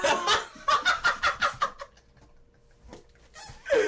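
A man laughing hard in a rapid, high-pitched cackle of about ten quick bursts for two seconds, then dying down, with another loud burst of laughter near the end.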